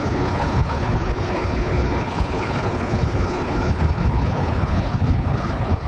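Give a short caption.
Class 59 diesel locomotive 59101, its EMD two-stroke V16 engine running steadily as it hauls the train, heard from the coach behind together with the continuous rumble of the wheels on the track.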